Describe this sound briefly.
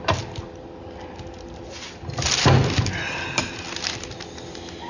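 The greased steel slide of a Morgan swivel jaw vise's movable jaw is pushed into the cast vise body.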